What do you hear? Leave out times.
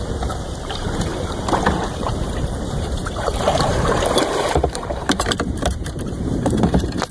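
Rubbing, rustling and knocking of the phone being handled or pressed against cloth, an uneven rumble broken by many sharp clicks.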